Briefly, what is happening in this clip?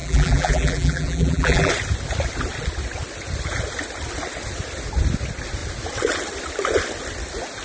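Shallow river flowing over stones, a steady rushing and rippling.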